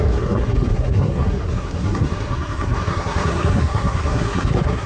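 Motorcycle engine running as the bike is ridden, a low uneven pulse, with a few sharp knocks along the way.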